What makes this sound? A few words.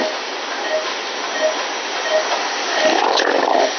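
patient monitor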